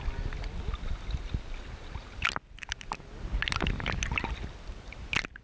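Sea water sloshing and slapping against a camera held at the surface, with a low steady rumble and several sharp splashes, the loudest about two and five seconds in.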